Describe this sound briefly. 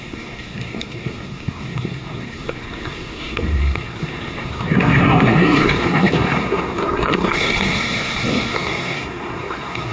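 Muffled underwater ambience heard through a GoPro housing, with a few sharp clicks.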